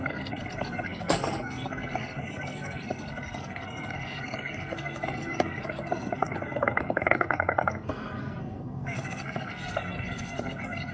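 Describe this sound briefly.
Blowing through a straw into a shallow layer of soapy water on a plate, a continuous bubbling hiss.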